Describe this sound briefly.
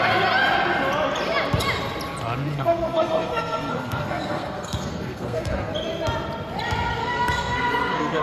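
Basketball game in an echoing indoor gym: a ball dribbled on the hardwood court among players' and spectators' voices.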